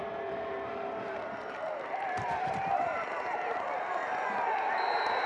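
Football stadium crowd cheering and shouting, many voices at once, growing louder from about two seconds in.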